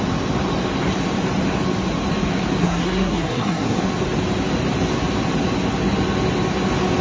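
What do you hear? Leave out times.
Steady drone of running factory machinery in a steel coil processing line, with a constant low hum throughout.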